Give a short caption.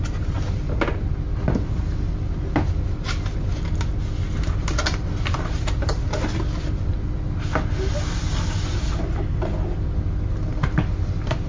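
Cardboard product boxes being handled, slid and set down on a table: scattered taps and knocks.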